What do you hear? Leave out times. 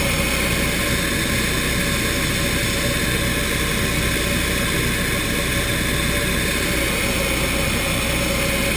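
Turner T40 light aircraft's piston engine and propeller droning steadily in cruise flight, heard from inside the cockpit.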